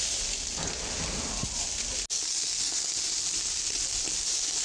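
Pork shashlik skewers sizzling over hot charcoal in a mangal, a steady hiss. It breaks off for an instant about two seconds in and comes back louder and closer.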